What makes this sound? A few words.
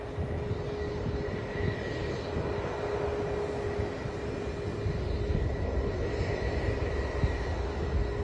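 jet engine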